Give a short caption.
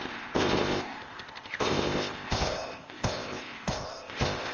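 Battle gunfire.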